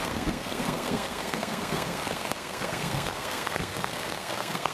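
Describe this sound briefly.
Heavy monsoon rain falling steadily, a dense even hiss of rain hitting the ground and foliage.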